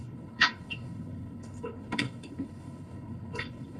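A few faint, scattered clicks and taps of a steel ladle against a glass tumbler and a steel pot as thick pudding is ladled out, the sharpest about half a second and two seconds in.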